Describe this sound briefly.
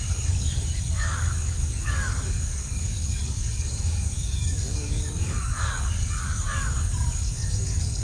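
A mix of wild birds calling throughout, many short chirps and whistled notes with some crow-like calls among them, over a steady high insect drone and a low steady rumble.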